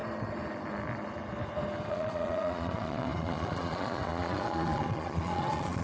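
Electric dirt bike being ridden: a faint electric motor whine that shifts up in pitch with speed, under steady tyre and wind noise on the microphone.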